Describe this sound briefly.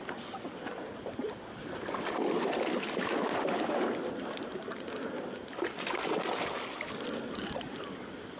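A hooked Japanese seabass splashing and thrashing at the water's surface in irregular bursts as it is played on a spinning rod.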